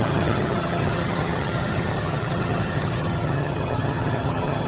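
Diesel engine of a Caterpillar 990 wheel loader running steadily as the loader lifts its bucket, with a faint rising whine about half a second in.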